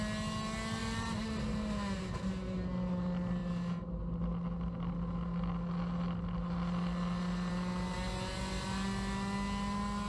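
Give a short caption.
Honda Civic race car's four-cylinder engine heard from inside the stripped cabin, pulling hard on track.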